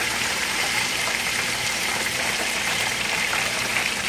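Chicken wings deep-frying in a pot of hot oil: a steady sizzle.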